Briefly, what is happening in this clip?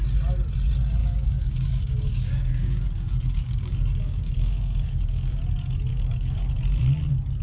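A steady, low engine rumble that runs on without a break, with brief rises in pitch a few times, under faint chatter of people talking.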